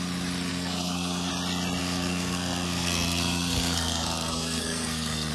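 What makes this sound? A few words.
tractor engine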